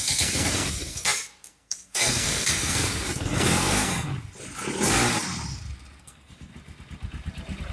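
Bajaj Pulsar NS200's single-cylinder engine running and being revved through its exhaust. It drops away about one and a half seconds in and comes back suddenly, gets two rising revs, then settles into an evenly pulsing idle.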